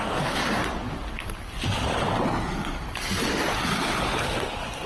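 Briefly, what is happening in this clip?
Small waves breaking and washing up a sandy beach.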